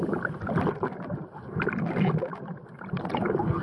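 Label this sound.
water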